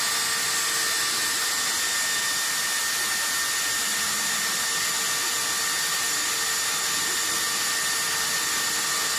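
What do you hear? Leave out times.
High-speed spindle of a Proxxon CNC mill running at about 45,000 rpm, its small end mill cutting Ureol (polyurethane tooling board). It makes a steady whine over a continuous hiss.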